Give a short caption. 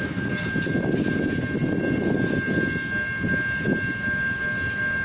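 Canadian National freight train of tank cars rolling past: the wheels clatter over the rail joints in uneven surges, over a steady high-pitched tone.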